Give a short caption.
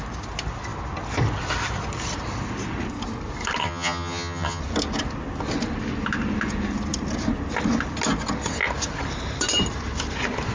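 A dozen or so sharp, irregularly spaced metallic clicks and clinks of pliers and hand tools against a car driveshaft as the old rubber CV boot is cut and worked off.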